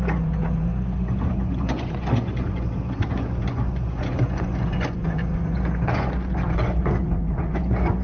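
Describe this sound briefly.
Caterpillar E120B excavator's diesel engine running steadily while the bucket pushes a thrown steel track chain back toward the undercarriage, with irregular metallic clanks and knocks from the track links.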